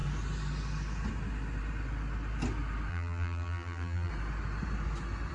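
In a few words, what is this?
diesel engine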